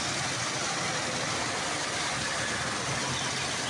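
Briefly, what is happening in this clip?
Steady hiss of rain and running floodwater, with small motorcycle engines passing through the flooded street.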